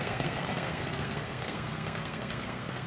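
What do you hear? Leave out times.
Road traffic: motorcycles and cars passing one after another, engines running steadily.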